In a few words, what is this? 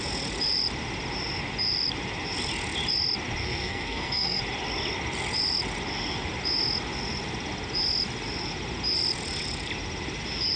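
insect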